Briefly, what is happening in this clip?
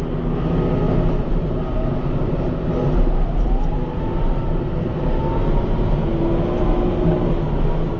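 Kubota M5-091 tractor's diesel engine running steadily while pushing snow, its pitch rising and falling a few times. Several sharp knocks and clunks are scattered through it.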